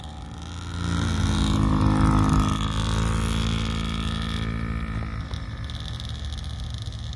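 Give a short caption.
Small kids' dirt bike engines buzzing as the children ride around.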